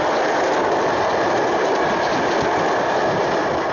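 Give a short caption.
EP07 electric locomotive and its train of passenger coaches passing, a steady loud rolling noise of wheels on rail.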